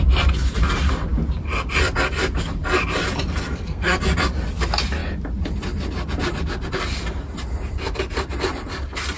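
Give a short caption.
Pencil scratching on a model ship's wooden hull planking in many short strokes, marking gun port positions through the openings of a paper template.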